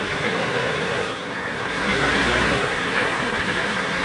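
Military truck's engine idling steadily, a low rumble that grows a little louder about two seconds in.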